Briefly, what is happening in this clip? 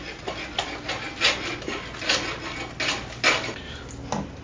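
A spatula stirring thick, creamy risotto in a stainless steel pressure-cooker pot, scraping and knocking irregularly against the pot.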